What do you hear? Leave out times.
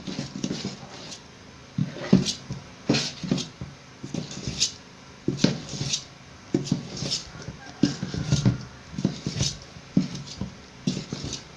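Metal spoon scraping and knocking against a stainless steel mixing bowl while folding flour into thick cake batter, in irregular strokes with a couple of short pauses.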